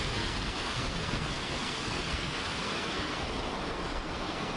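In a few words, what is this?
outdoor ambience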